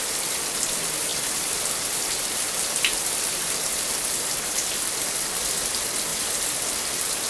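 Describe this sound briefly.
Shower running: a steady hiss of water spray falling in a shower stall.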